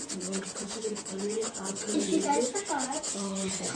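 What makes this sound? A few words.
pencil on paper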